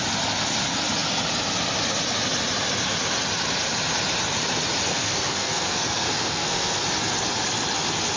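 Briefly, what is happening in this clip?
Floodwater rushing over a concrete dam spillway: a loud, steady roar whose tone slowly shifts.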